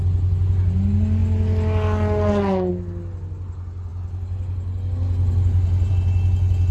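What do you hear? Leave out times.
A nitrous-fed V8 sedan at full throttle in a highway roll race.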